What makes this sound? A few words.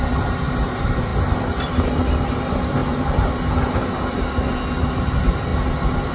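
engine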